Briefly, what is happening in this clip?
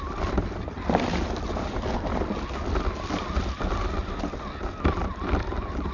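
RC rock crawler's motor and gears whining, the pitch wavering with the throttle, as it crawls over creek-bed rocks, heard from on board.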